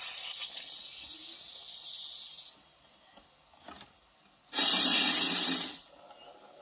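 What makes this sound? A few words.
radiator bleed valve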